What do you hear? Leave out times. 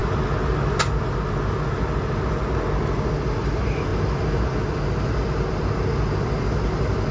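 Steady cabin roar of an Airbus A220-100 climbing after takeoff, from its Pratt & Whitney PW1000G geared turbofan engines and the airflow, with a heavy low rumble and faint steady tones.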